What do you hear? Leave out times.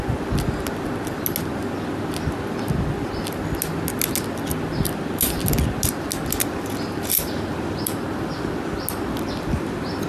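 Irregular small metallic clicks and ticks from a lock pick and tension wrench working the pins inside a Blossom 50mm padlock. They come in bunches with quieter gaps between, over a low steady hum.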